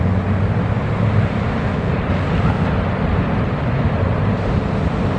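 Steady low rumble of breaking surf and wind on the microphone, dropping out for an instant near the end.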